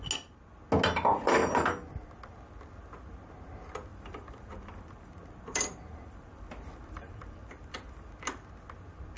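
A steel wrench clinks off a Logan lathe's tailstock clamp nut, then clatters metal on metal for about a second as it is set down. After that come scattered light metal ticks and one ringing clink near six seconds as the tailstock is handled.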